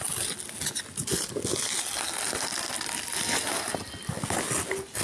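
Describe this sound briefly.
Cardboard shipping box and plastic bubble wrap being handled and pulled open: irregular crinkling and rustling with tearing sounds and scattered short knocks.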